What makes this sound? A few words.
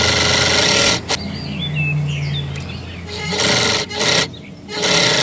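serger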